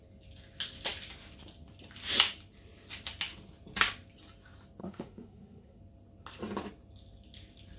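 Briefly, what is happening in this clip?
Kitchen knife scraping scales off a whole tilapia and knocking on a plastic cutting board: irregular scrapes and sharp clicks.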